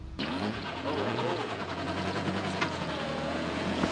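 A car engine running steadily under people talking and a laugh, with an engine note falling slowly near the end.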